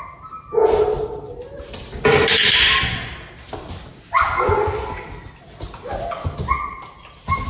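German Shorthaired Pointer puppy whining in short, high-pitched whimpers, with one louder bark about two seconds in.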